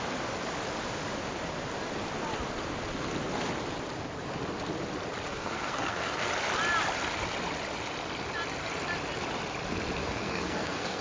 三貂角, New Taipei City - Sound of the waves
On the coast, Sound of the waves
Zoom H6 MS mic+ Rode NT4